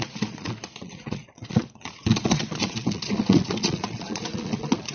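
A heap of live pangasius catfish flapping on a plastic tarp: a rapid, irregular patter of wet slaps and clicks.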